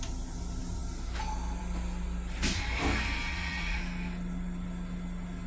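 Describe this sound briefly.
LIRR M7 railcar toilet being flushed.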